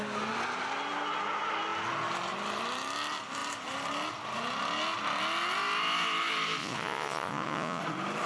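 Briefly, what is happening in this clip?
Drift cars sliding sideways, their engines revving up and down over and over as the throttle is worked, with tyres squealing and skidding on the tarmac.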